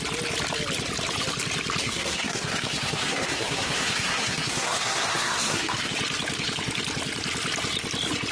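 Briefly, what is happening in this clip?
Water running steadily and trickling through a channel cut in a mud bank into a plastic crate fish trap.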